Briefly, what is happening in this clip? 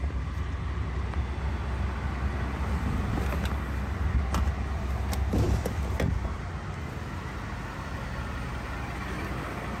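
Ford F-150's 5.0-litre V8 idling steadily.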